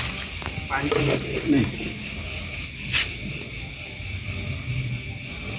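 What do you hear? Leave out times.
Crickets chirping in short pulse trains that recur several times, under faint low talk.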